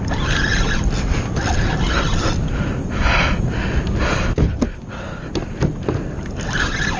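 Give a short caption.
Steady wind and water noise around a fishing kayak on open sea, with the angler breathing hard while fighting a fish on a bent rod.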